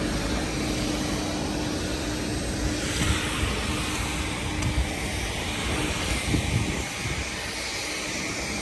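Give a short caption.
Jet airliner engines running on the airport apron.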